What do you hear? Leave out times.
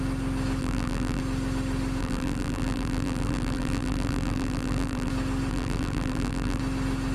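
Vehicle engine running steadily at idle, a constant hum with no change in engine speed.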